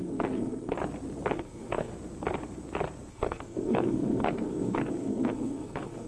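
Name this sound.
marching footsteps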